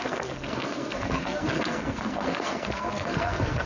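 Footsteps of a group of people walking on a gravel path, many short overlapping steps, with people talking in the background.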